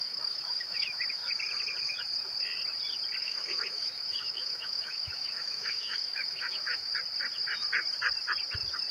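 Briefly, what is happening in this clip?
Crickets and cicadas chirping in a steady, high-pitched field chorus with a gentle pulse. Scattered quick bird chirps come and go over it.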